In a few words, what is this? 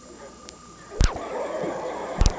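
thump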